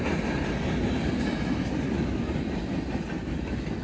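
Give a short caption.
Freight train of loaded tank cars rolling past.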